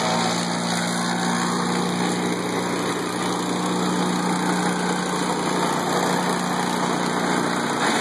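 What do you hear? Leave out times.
Vermeer BC600XL wood chipper running steadily with a constant engine hum.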